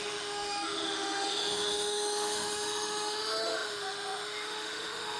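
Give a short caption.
ATTOP X-PACK-3 foldable mini-quadcopter's motors and propellers buzzing steadily in flight.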